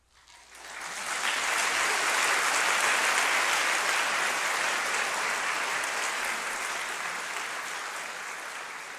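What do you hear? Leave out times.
Audience applauding.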